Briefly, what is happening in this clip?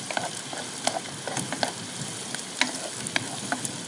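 Wooden spoon stirring and knocking against a metal pot on a wood-fired can stove, with food frying in it: many sharp clicks and scrapes over a steady sizzle.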